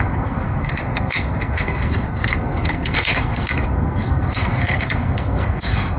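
Sparse small clicks and taps from die-cast toy cars being handled, a handful of sharp ones spread over a faint background.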